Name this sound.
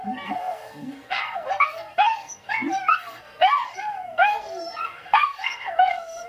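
dog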